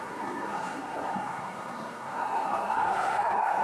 tondatei.de: schrebergarten köln-niehl - tondate.de schrebergarten köln-niehl
kleingartenanlage, fußballplatz, leute, vögel